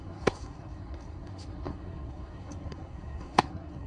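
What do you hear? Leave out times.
Tennis racket striking the ball on forehand shots.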